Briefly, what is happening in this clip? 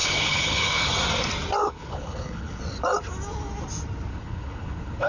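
A small battery-powered motor in a handheld cordless tool runs with a steady whine and hiss.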